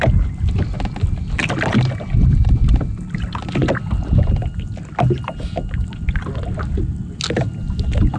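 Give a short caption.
Small waves slapping and lapping irregularly against the hull of a drifting jet ski, over a steady low rumble.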